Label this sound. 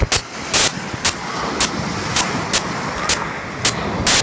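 surf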